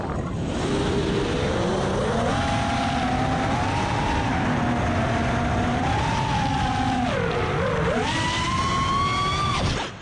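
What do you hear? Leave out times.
FPV racing quadcopter's brushless motors whining, the pitch rising and falling with the throttle.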